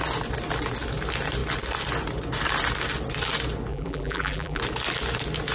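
Clear plastic bags of diamond painting drills crinkling as they are handled, in irregular crackles that grow louder near the end.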